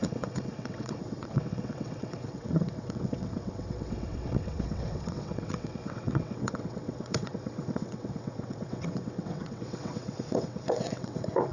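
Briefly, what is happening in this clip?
Open fire crackling as white canvas plimsolls and paper burn in a fireplace grate.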